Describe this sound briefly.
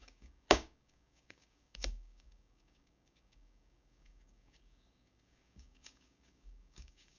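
Hands handling and stacking Panini Prizm trading cards on a tabletop: scattered light taps, slides and rustles.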